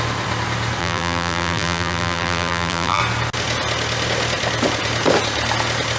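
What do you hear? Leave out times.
Metal clanks and clicks as the blade-wheel covers of a Wood-Mizer LT15 band sawmill are opened and the band blade is handled during a blade change, scattered knocks over a steady low hum.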